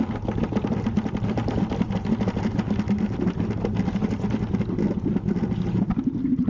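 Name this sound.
flare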